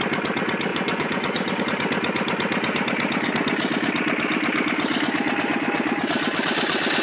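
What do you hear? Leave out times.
Wolseley WD8 single-cylinder air-cooled stationary engine running steadily at a slow even beat, just brought back to life with cleaned points and plug.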